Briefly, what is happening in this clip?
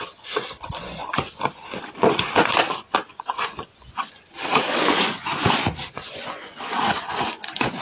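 A cardboard doll box being opened by hand: irregular scraping, rustling and tearing of the cardboard packaging, with sharp knocks and snaps in between.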